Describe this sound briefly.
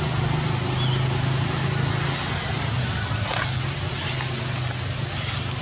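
Steady low rumble of a running engine.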